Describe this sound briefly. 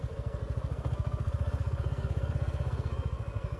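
Suzuki Gixxer SF 250's single-cylinder engine running steadily at low revs.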